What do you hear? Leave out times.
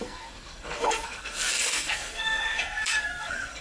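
Hand milking a Gir cow into a steel pail: milk squirting from the teats into the pail in a series of hissing squirts.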